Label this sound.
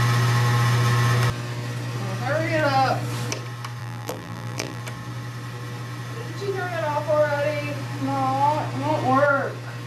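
buzz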